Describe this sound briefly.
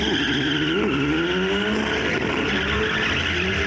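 Drift cars' engines revving hard, pitch climbing and dropping again and again as the throttle is worked, with tyres squealing and skidding as the cars slide sideways.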